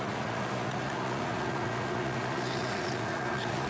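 A steady low mechanical hum, even and unchanging, with a couple of faint ticks.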